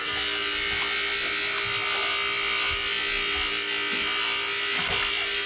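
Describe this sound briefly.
Electric dog grooming clippers fitted with a #30 blade running with a steady buzz as they shave the hair from between a dog's foot pads.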